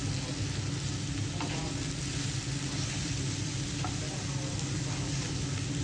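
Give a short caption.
Chicken strips and sliced red onion frying on a cast-iron griddle pan, sizzling steadily, with a few light clicks of metal tongs stirring them against the pan.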